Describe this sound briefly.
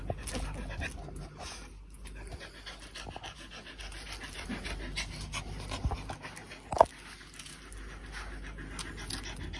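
Four-week-old Australian Shepherd puppies panting and scuffling as they play, with a couple of small knocks.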